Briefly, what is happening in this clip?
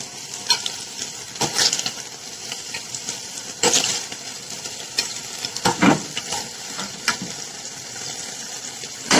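Chicken pieces sizzling faintly in a frying pan as the honey-balsamic sauce dries down to a caramel. Scattered clinks and scrapes come as a fork lifts the pieces out of the enamel pan into a glass baking dish.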